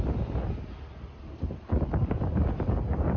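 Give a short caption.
A city transit bus's engine rumbling at a stop while someone boards.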